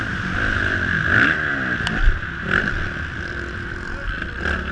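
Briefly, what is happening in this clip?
Motocross dirt bike engine, heard from the rider's helmet camera, revving up and down over and over as the rider accelerates, shifts and backs off through the track's turns and jumps. Scattered sharp knocks from the bike running over the rough track sound through it.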